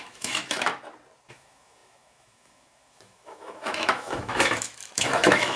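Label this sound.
building toy pieces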